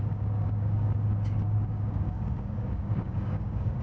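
Swapped-in Gen III Hemi V8 of a 1928 Dodge rat rod, heard from inside the cab while cruising: a steady low engine drone at an even speed.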